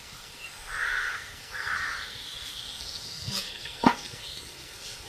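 A crow cawing twice, two harsh calls about a second apart, with faint high bird chirps behind. A single sharp knock comes near the end.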